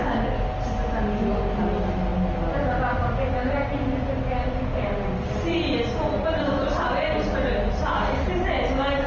Cra., Medellín, Antioquia, Colombia - Clase de Guión
Descripción
Sonido tónico: Gente hablando, aire acondicionado
Señal sonora: Sillas corriéndose
Micrófono dinámico (Celular)
Altura 95 cm
Duración 3:25
Grabado por Luis Miguel Henao y Daniel Zuluaga